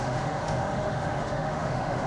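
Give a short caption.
Slices of sticky-rice-stuffed pork intestine sizzling and crackling in hot oil in a wok, over a steady rumble from the gas range.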